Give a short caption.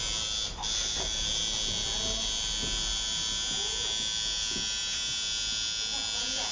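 Electric tattoo machine buzzing steadily while tattooing, with two brief stops.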